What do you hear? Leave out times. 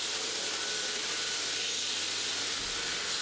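Allia toilet flushed with its Geberit push button.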